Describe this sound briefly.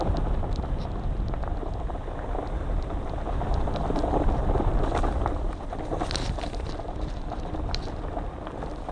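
Downhill mountain bike descending a rough dirt singletrack, heard from a bike-mounted camera: a steady wind rush on the microphone with rattling and knocks as the tyres and frame run over rocks and roots.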